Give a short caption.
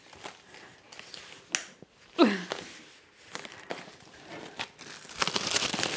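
Clear plastic wrap crinkling and tearing as it is peeled off a MacBook Pro box.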